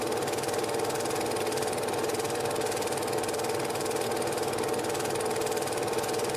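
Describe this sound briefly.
Cine film projector running: a steady mechanical whir with a fast, even clatter from the film transport.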